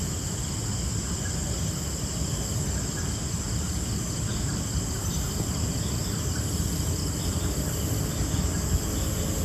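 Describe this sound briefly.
Evening chorus of crickets trilling steadily over a constant low rumble.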